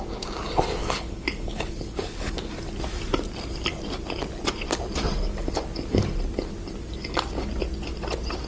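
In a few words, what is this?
chewing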